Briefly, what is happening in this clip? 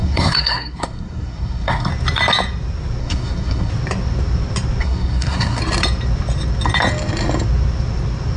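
Metal tongs clinking and knocking against metal ingot moulds and freshly cast aluminium ingots as the ingots are lifted out and set down: about a dozen scattered sharp clinks.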